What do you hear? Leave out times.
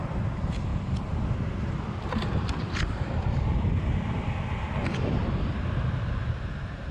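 Wind noise on the microphone over the steady wash of breaking surf, with a few short clicks.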